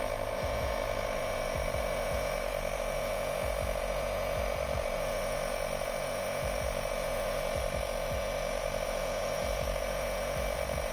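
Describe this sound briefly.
Onboard air compressor in a vehicle's engine bay running steadily.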